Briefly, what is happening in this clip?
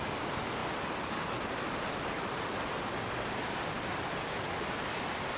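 Steady rush of the Gray Wolf River's flowing water.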